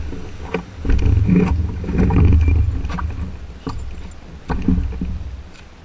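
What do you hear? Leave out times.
Honda motor scooter riding along, its engine and road noise mixed with heavy wind rumble on a low-mounted camera.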